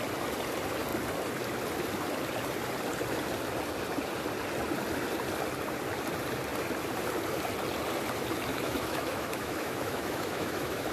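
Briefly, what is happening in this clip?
Shallow mountain stream rushing over rocks: a steady, loud wash of water.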